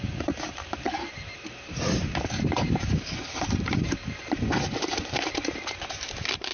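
Fingers pressing, poking and rubbing the torn paper cone and dust cap of a blown speaker: scattered clicks, taps and rustles.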